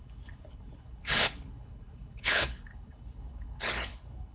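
Aerosol can of Osensia volumizing texture spray giving three short spray bursts about a second and a quarter apart.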